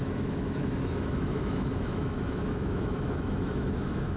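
Steady low drone of a car travelling on a highway: road and engine noise with no sudden events.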